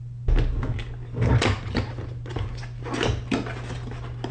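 Cardboard model box being opened by hand: the end flap lifting and the packaging rustling and clicking in a few short bursts, starting about half a second in.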